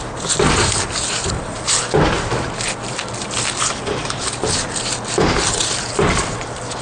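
A gloved hand rubbing and patting the inside of a raw, butterflied whole pig on a cardboard-covered table: soft rustling and smearing with a few sharp slaps, loudest about half a second in and again near the end, over a steady low hum.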